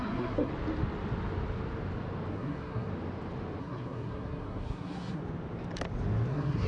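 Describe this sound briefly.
Road traffic noise: a steady rush of passing vehicles.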